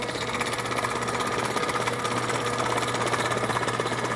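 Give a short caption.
Electric traction hoists of a suspended swing-stage platform running on their wire ropes: a steady low hum with a fast, continuous mechanical rattle.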